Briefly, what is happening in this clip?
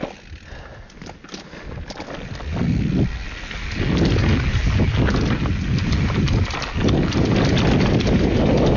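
Mountain bike riding downhill over a rocky dirt trail: tyres rolling over stones and roots with a dense, fast rattle of the bike and wind rushing on the microphone.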